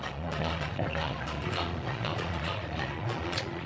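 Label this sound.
plastic handling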